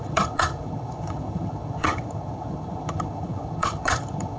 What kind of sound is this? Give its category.
Sound effects > Objects / House appliances